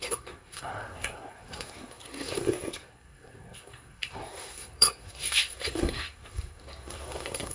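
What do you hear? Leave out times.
Metal spoons and chopsticks clinking and tapping against bowls and dishes during a meal: scattered light clicks at irregular intervals.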